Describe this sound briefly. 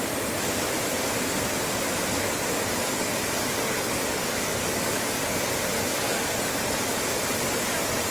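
Waterfall cascades pouring over a rock ledge into a pool: a steady, even rush of water.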